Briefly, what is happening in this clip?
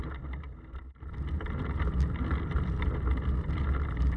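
Wind and road rumble picked up by an action camera in its case on bicycle handlebars while riding.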